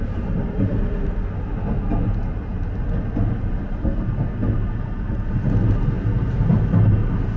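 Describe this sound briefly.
Running noise of the Nankai 50000-series rapi:t electric train, heard from inside the car at speed.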